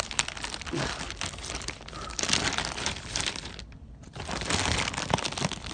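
Plastic packaging crinkling and rustling as hands handle it and pull at it, in a dense run of irregular crackles with a short lull about two-thirds of the way through.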